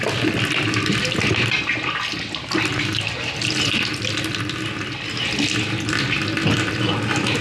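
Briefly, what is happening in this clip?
Water running from a tap into a sink and splashing over hands and a glass jar as the jar is scrubbed with a sponge.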